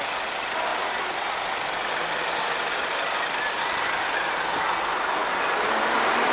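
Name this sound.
van engine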